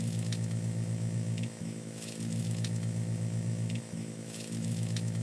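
A low, steady electrical-style buzz with crackle and light ticks over it, dipping briefly about every two seconds.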